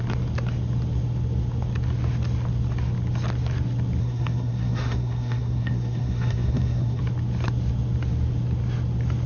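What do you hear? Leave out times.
Steady low electrical or motor hum.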